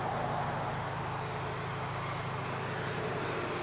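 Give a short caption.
Daihatsu Hijet truck's 550cc engine idling steadily.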